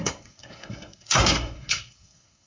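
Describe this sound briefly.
Golden retriever licking a glass pane, its tongue and muzzle slapping and squeaking on the glass, with sharp knocks and rattles of the pane in its frame.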